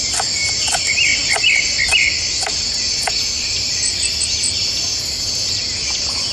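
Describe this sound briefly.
Steady high drone of crickets and other insects.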